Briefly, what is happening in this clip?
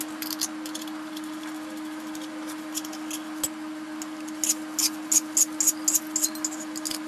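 Vespa Cosa clutch plates and basket being handled and fitted together.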